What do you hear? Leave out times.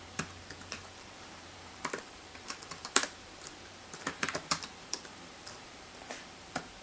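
Computer keyboard typing: short, irregular runs of keystrokes separated by pauses.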